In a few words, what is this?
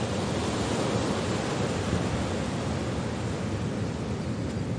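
wind and surf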